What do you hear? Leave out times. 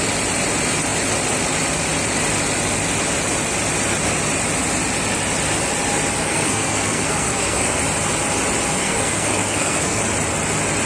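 Combine harvester at work, its engine and harvesting machinery running steadily: a constant, even drone with a steady low hum and a faint high whine.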